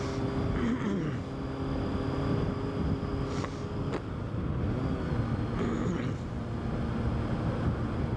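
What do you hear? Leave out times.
Honda CBR600RR sportbike's inline-four engine running at a steady cruising speed under heavy wind rush, heard from the rider's mounted camera.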